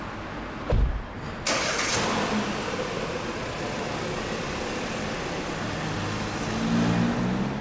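A car door shuts with a thump about a second in. Half a second later the SUV's engine starts and keeps running, with a deeper hum building near the end as the car moves off.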